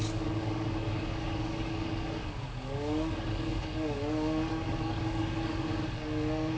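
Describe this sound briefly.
Toyota pickup's engine revving hard under load, spinning its tires for grip on a snowy rock ledge. The revs drop and sweep back up several times.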